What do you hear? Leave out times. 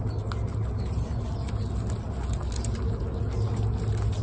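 Guinea pigs crunching hard feed pellets from steel bowls: many quick, irregular crunches over a steady low hum.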